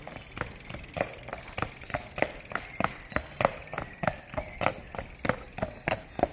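Hooves of a heavy, feather-legged horse walking on a tarmac path: an even clip-clop of about three hoofbeats a second, growing louder as the horse comes close.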